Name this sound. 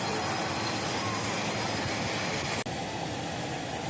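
machinery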